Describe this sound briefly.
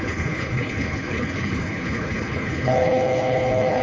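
Steady flight-deck noise of a CRJ700 on approach, a constant rush of airflow and engine hum.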